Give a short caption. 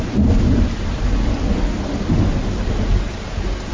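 Steady rain with low rolls of thunder.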